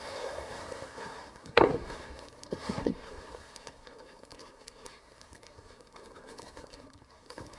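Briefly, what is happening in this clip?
Kindling sticks clattering and knocking as they are laid into a small steel wood stove.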